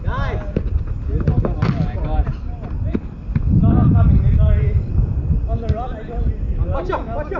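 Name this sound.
players shouting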